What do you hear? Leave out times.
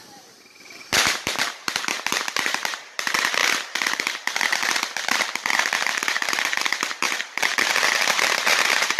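Ground firework fountain throwing crackling sparks: a dense, rapid crackle of many small pops.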